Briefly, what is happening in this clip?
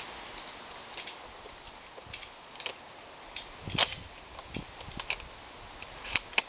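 Gunshots, small sharp cracks at irregular intervals, over a steady hiss.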